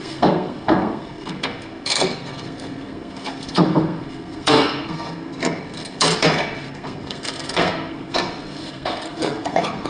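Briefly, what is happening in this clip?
Irregular metallic clicks, taps and scrapes as hand tools work on rusty sheet-metal oven parts, including a flat screwdriver prying up bent metal tabs. The strokes are sharp and uneven, under a steady low hum.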